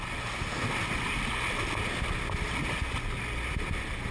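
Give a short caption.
Bow wave rushing and splashing along the hull of a moving powerboat, over a steady low rumble, with a few sharp thumps early on as the bow meets waves.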